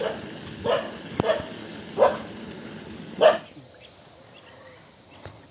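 A dog barking in short single barks, about one a second, stopping about three and a half seconds in.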